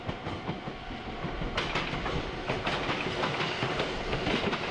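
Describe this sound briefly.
Electric trains running past on the tracks below: a continuous rumble with the clickety-clack of wheels over rail joints.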